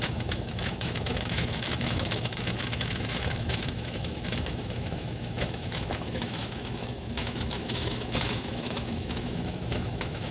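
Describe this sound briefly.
A covered pot of water with sorrel and spices at a rolling boil under a glass lid: steady bubbling with many small irregular crackles, over a faint steady low hum.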